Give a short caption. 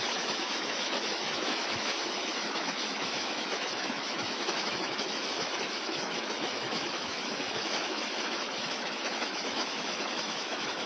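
Small creek rushing and splashing over rocks in little cascades.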